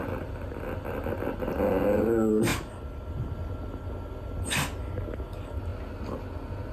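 Small Maltese–Shih Tzu mix dog giving a brief low grumble about one and a half seconds in, ending in a sharp click, with another single click a couple of seconds later.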